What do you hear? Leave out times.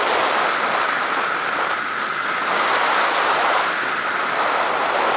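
Wind noise of air rushing past a camera on a radio-controlled model plane flying low on its landing approach: a steady hiss that swells and eases slowly, with no clear motor tone.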